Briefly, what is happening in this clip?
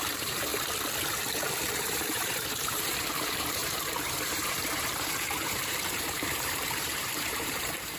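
Shallow rocky stream flowing.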